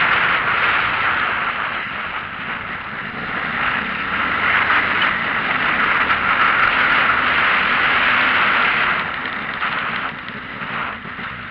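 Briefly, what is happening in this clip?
Road and wind noise heard from inside a moving vehicle.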